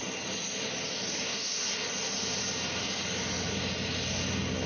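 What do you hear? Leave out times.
NH90 military helicopter running on the ground with its rotor turning.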